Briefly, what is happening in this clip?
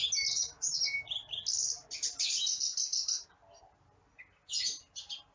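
Branjangan apung (titimplik), a small ground-dwelling songbird, singing high, thin twittering phrases of rapid chirps and short trills.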